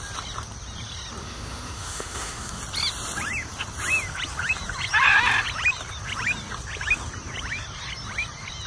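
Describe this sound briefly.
Wild birds calling.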